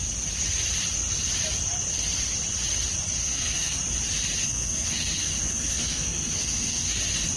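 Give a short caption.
Night-time insect chorus.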